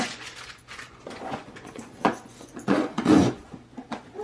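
Cardboard toy box being handled and opened and a wooden toy mop slid out of it: a string of short, irregular scrapes and rustles.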